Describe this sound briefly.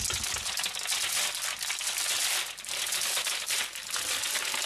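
Old newspaper crumpling and rustling as fish scraps are wrapped in it for the bin.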